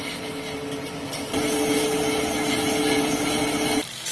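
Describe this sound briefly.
Pedestal drill press running and drilling a hole into the steel output shaft of a geared electric motor.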